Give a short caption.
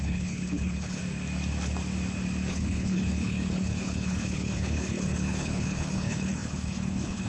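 A steady low motor hum, like an engine running.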